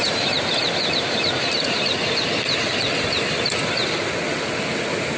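A bird repeating short, high, falling notes about four times a second, fading out after about four seconds, over faint steady outdoor background noise with a few light clicks.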